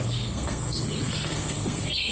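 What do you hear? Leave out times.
Steady high-pitched insect drone.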